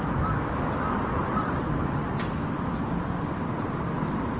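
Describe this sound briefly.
Outdoor ambience: a steady low rumble throughout.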